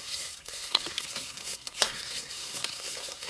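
Wire whisk stirring thick flour batter in a stainless steel bowl: a soft scraping rasp, with two sharp metallic clinks of the whisk against the bowl about a half and one and a half seconds in.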